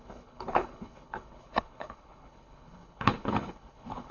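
Cardboard box and tray being opened and handled: scattered light taps and rustles, busiest about three seconds in.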